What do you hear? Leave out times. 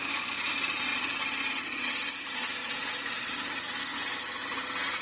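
Roughing gouge shearing a spinning spindle blank on a wood lathe: a steady hiss of the cut over the lathe's running, even all the way round because the blank has become round.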